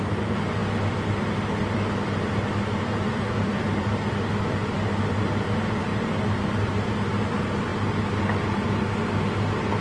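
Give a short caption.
A fan running steadily: a low hum under an even rush of air.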